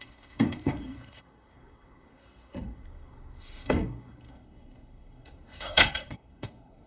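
Scattered knocks and clinks of kitchen utensils and a small square frying pan as bread is toasted in it and handled. The loudest is a quick cluster of clinks, like dishes and cutlery, about five and a half seconds in.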